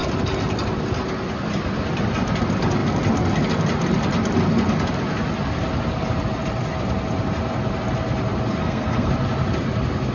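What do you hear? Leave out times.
A John Deere 9570 combine running steadily while parked, a broad even machine noise with a few steady whining tones over it.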